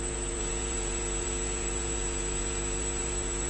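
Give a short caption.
Steady hiss and electrical hum of an open live-broadcast audio line, a few constant tones sitting under the noise and unchanged throughout.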